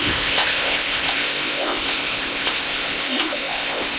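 Chicken pieces sizzling in hot oil in a frying pan while being turned with a utensil, with scattered light taps and scrapes against the pan. The steady sizzle is the chicken's released water cooking off.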